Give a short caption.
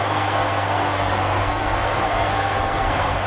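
John Deere 7430's six-cylinder diesel engine running steadily under load as the tractor pulls a Pöttinger Terrasem 4C seed drill.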